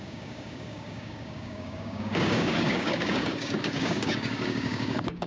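1992 Honda XRV750 Africa Twin's V-twin engine running, building gradually, then much louder from about two seconds in. It cuts off with a sharp click shortly before the end.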